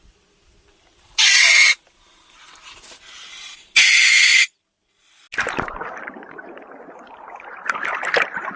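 Two loud, high-pitched Eurasian otter squeals, each about half a second long and about two and a half seconds apart. From a little past halfway comes a rough, watery noise with scattered clicks.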